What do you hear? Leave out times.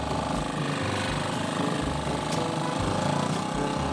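Motorized wooden fishing boat's engine running steadily at speed, with water splashing off the hull.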